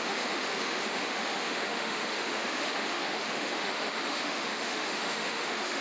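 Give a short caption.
Steady, unbroken rushing of water, loud and even throughout, with no thunderclaps or other distinct events.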